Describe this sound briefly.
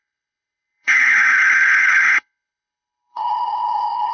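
A short burst of static.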